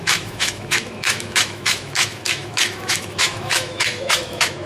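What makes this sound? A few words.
pepper shaker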